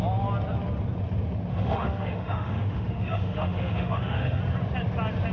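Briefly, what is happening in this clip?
Two Outlaw 10.5 drag cars' big V8 engines running at the starting line.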